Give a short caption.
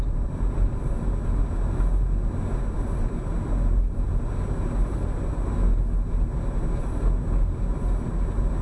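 Car cabin road noise at driving speed: a steady low rumble of tyres and engine.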